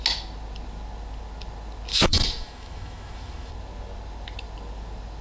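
A modded Nerf Titan rocket blaster firing: one very loud, sharp blast of released air about one and a half seconds in, after a light click near the start.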